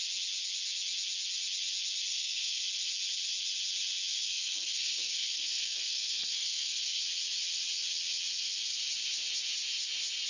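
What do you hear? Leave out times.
Cicadas singing in chorus.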